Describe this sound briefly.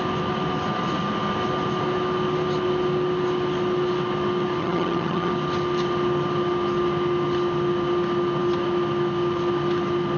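Steady cabin noise inside an Airbus A321 taxiing: its twin jet engines running at low thrust under the even rush of the cabin air system. A constant hum and a few steady whining tones carry through.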